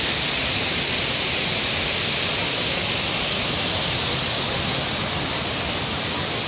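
Steady rushing of water pouring over the small cascades of a waterfall into the pools, an even hiss with no breaks.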